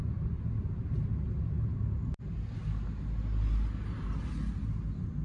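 Car road noise heard inside the cabin: a steady low engine and tyre rumble. It cuts out for an instant about two seconds in, then comes back with a louder rushing noise for a second or two.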